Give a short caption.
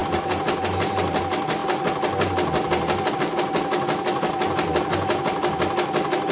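CNY computerized embroidery machine stitching a design in the hoop: a fast, even run of needle strokes over a steady motor whine. It runs without stalling after being repaired from a total jam.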